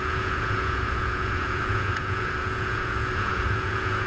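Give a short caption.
Motorcycle riding at a steady cruising speed, its engine holding an even note under a heavy low rumble of wind on the bike-mounted microphone.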